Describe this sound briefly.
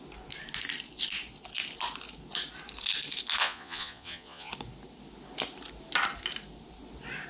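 Purple plastic shrink wrap being cut with a hobby knife and peeled off a cylindrical lithium-ion battery cell.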